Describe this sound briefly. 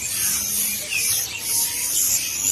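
Dense chorus of many caged songbirds chirping and calling at once, short high chirps overlapping continuously.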